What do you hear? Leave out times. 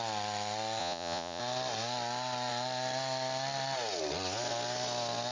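Two-stroke Stihl chainsaw cutting through a coconut palm trunk at high throttle. Its pitch dips and climbs back several times as the throttle is eased and reopened.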